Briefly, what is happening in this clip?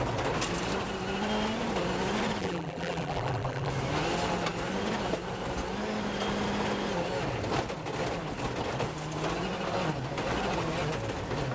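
Rally car engine heard from inside the cabin, revving up and dropping back over and over through gear changes and corners, over a steady rush of gravel and road noise.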